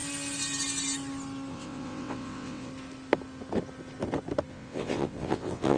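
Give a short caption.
Makita 18-volt brushless cordless angle grinder running with a steady whine whose pitch sinks slowly.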